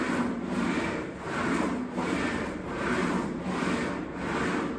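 English wheel rolling a large sheet-metal panel back and forth: a rubbing, rasping sound that swells and fades with each pass, about one pass a second. The wheel is stretching the sheet so that it rises into a crown.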